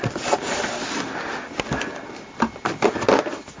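Toy box packaging, cardboard and plastic, being handled and opened: rustling and scraping with a few sharp knocks and clicks in the second half.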